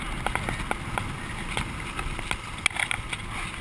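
Mountain bike rolling downhill over a cracked concrete-slab track, with irregular knocks and rattles as the tyres jolt over the joints, the sharpest a little before three seconds in, over a steady rush of wind and tyre noise.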